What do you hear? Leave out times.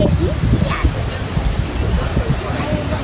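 Indistinct voices over a run of irregular low knocks.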